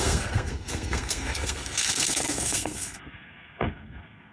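Machine gun firing on a range: one sharp shot about four seconds in, then a rapid burst of several shots right at the end. Before that comes a scraping, rubbing noise with a quick cluster of clicks about two seconds in.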